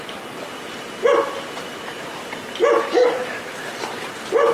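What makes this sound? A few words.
dog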